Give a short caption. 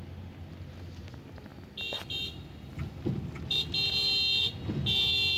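A Scania bus's engine running as it drives, heard from the cab.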